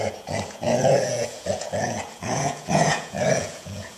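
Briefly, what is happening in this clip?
Two puppies play-growling at each other as they wrestle, a string of short growls and snarls.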